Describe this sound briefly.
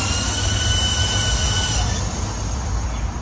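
Nitrogen hissing through the regulator and manifold hoses into an air-conditioner line set and coil, pressurizing it for a standing-pressure leak test. Whistling tones slide in pitch through the flow.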